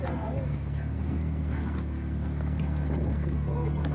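Jeep Wrangler Unlimited's engine running steadily at low revs as it crawls over boulders, with a few faint knocks from the rocks.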